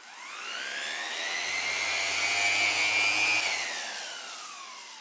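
Bosch PEX 300 AE random orbital sander running with no sanding disc fitted and off the work: its motor whine rises as it spins up, holds for about a second and a half at full speed, then falls away as it winds down.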